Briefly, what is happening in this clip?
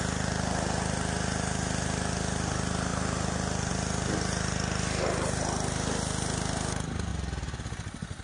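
Small gas engine of a pressure washer running steadily.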